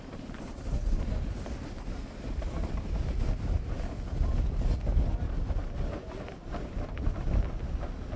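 Miniature steam traction engines driving past on gravel, with an uneven rumble of wind buffeting the microphone from about a second in.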